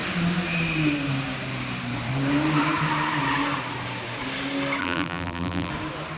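Rally car engine revving hard as the car drives past, its note climbing and dropping several times.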